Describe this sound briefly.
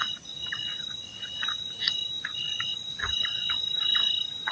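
Night forest chorus.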